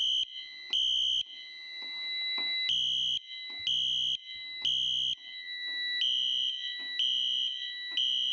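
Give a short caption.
Fire alarm horns on a demonstration board sounding together in alarm after a tripped photoelectric smoke detector. There is a pulsing tone in a repeating pattern, typical of the temporal code-3 setting, over a steady high tone, with regular sharp clicks.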